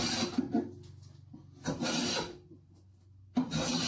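Block plane shaving the edge of an oak board: three push strokes about two seconds apart, each a short scraping swish of the blade cutting thin shavings, the sign of a properly set-up plane.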